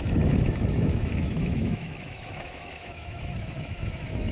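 Cyclone 360 W electric bike kit motor whining under load on a steep gravel climb, the bike in first gear and not pedalled, with a low rumble of wind and tyres on the microphone. About two seconds in the rumble drops away and the motor's steady whine comes through plainly, its pitch sagging slightly as the bike slows.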